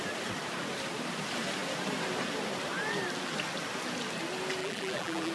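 Steady rushing sea-water noise, with a faint short whistle that rises and falls about three seconds in.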